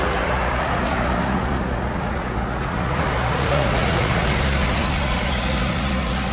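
Road traffic passing close by, a steady rumble of motor vehicles, with one vehicle's engine growing louder in the second half.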